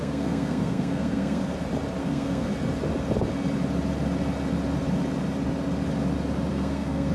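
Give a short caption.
Kubota SVL90-2 compact track loader's diesel engine running steadily.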